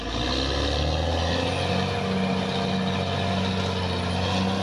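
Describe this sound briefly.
Caterpillar D6R XL bulldozer's diesel engine working under load as it pushes soil with its blade.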